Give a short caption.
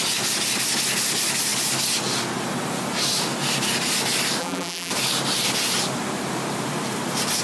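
A sanding block is being rubbed by hand over a cured fiberglass headliner mold in quick, even back-and-forth strokes, in runs with short pauses. This is block-sanding over a guide coat to knock down the resin nibs where the fiberglass seeped through.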